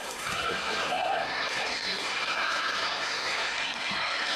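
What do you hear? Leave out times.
Many children's voices shouting and cheering at once, overlapping in a gymnasium.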